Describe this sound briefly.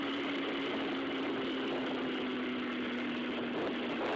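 Sport bike's inline-four engine, picked up by a phone inside the rider's helmet while riding, under constant wind and road rush.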